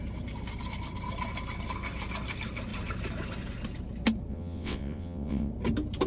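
Water poured from a plastic bottle into a tumbler full of ice, a steady trickle lasting about three and a half seconds, followed by a sharp click about four seconds in.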